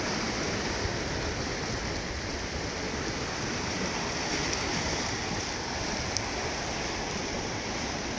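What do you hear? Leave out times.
Sea waves washing steadily at the shore.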